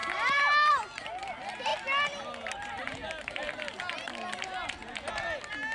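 Crowd of spectators and players cheering and calling out in many overlapping high voices as a runner reaches base, with one long held shout about half a second in and another short shout a little later.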